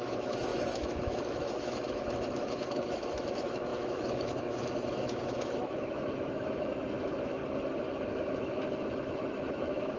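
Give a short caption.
Lincoln Idealarc 250 transformer welder running under heavy load, drawing about 40 amps from the mains.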